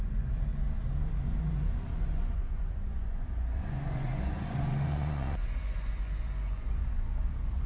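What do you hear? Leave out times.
Road noise of a car driving in city traffic, heard from inside the car: a steady low engine and tyre hum.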